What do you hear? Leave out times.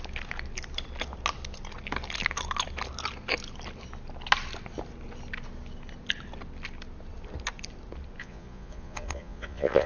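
Close-miked chewing and wet mouth sounds of eating creamy alfredo macaroni, with many small clicks and smacks.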